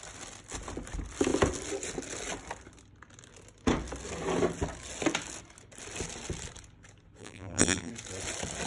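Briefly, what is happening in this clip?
Cardboard packaging and plastic wrapping being handled and pulled open.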